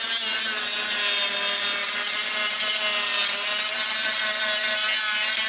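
Dremel rotary tool running at a steady speed with a wheel fitted, grinding and scraping glued-down gravel ballast off a model railroad roadbed: an even motor whine over a gritty scraping.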